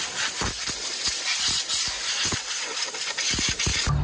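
Compressed-air blow gun blasting air into an air-conditioner condenser's electrical compartment to clear out spider webs: a loud, steady hiss with a few low thumps, cutting off suddenly about four seconds in.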